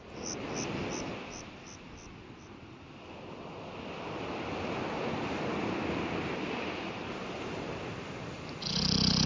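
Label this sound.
crickets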